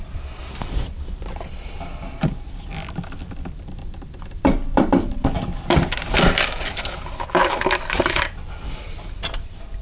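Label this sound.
pen press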